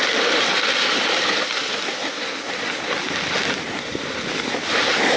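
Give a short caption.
Edges scraping and hissing over hard-packed snow as the camera-holder slides down a groomed slope, mixed with wind on the microphone, swelling and fading in long surges.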